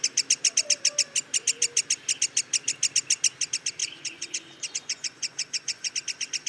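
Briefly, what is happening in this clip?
Black-headed sibia calling.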